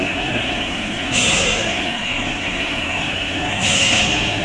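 Steady machinery noise on a PCB assembly line, with a faint steady whine, broken twice by short hisses, about two and a half seconds apart.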